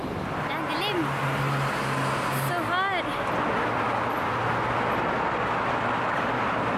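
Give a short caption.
City road traffic.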